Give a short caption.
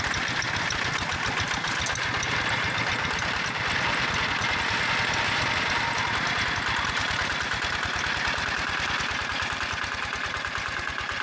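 Single-cylinder Yanmar diesel engine of a Quick G1000 two-wheel hand tractor running steadily with a fast, even chug while the tractor works, its cage wheels in a flooded paddy.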